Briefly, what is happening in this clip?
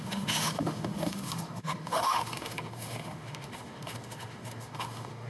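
Scattered sharp clicks and scrapes of plastic and rubber being handled as a new rubber grommet is worked onto a Mini Cooper door mirror's plastic base, over a steady low hum.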